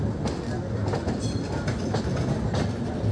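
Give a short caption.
A passenger train heard from inside a moving coach: the steady rumble of the wheels on the rails, with irregular sharp clicks as the wheels cross rail joints.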